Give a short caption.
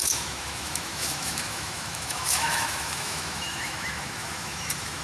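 Dry leaves crackling and rustling as macaques move over leaf-strewn stone, with scattered sharp clicks.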